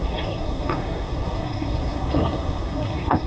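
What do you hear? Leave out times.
Small fishing skiff drifting on calm water with its motor off: a low steady wash, and a few sharp knocks.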